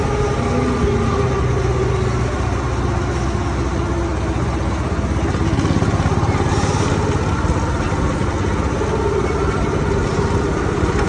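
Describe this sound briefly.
Amusement-park go-kart's small engine running at a fairly steady pitch while the kart drives round the track, with the hum of its tyres on the asphalt beneath.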